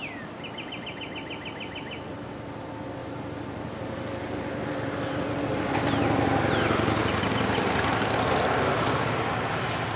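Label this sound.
car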